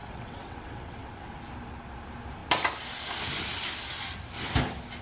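Loaded sand lorry's engine idling with a steady rumble; about halfway through a sudden sharp burst of air-brake hiss, a longer hiss after it, and near the end a second sharp burst with a low thump.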